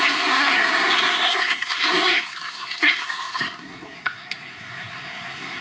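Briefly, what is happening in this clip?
Toilet flushing.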